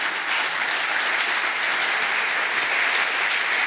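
Studio audience applauding, steady dense clapping throughout.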